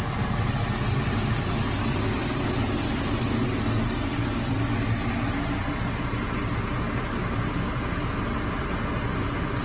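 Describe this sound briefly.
2006 Sterling L7500 dump truck's diesel engine idling steadily.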